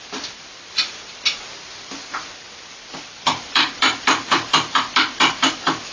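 Knife cutting into a wooden spoon blank: a few scattered sharp cuts, then a quick run of about ten strokes, about four a second, in the second half.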